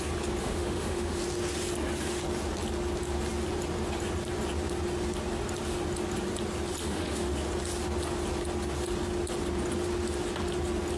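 A steady low hum with one constant tone running through it, and scattered faint clicks over the top.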